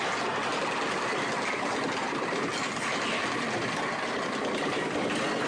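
An amusement-ride car running along its track through a tunnel, a steady loud rumble and rattle.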